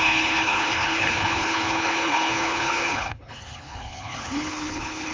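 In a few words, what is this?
RC excavator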